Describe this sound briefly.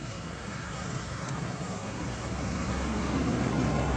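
A motor vehicle passing by.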